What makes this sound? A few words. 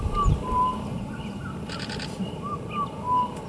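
bird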